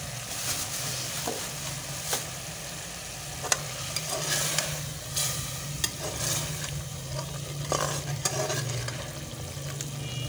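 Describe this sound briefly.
Pumpkin curry bubbling in an aluminium pressure cooker while a steel ladle stirs it, scraping and clinking against the pot.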